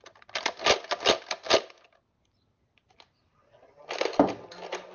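Boomco Spinsanity 3x toy dart blaster being worked: a quick run of sharp plastic clicks and snaps, then a second burst about four seconds in.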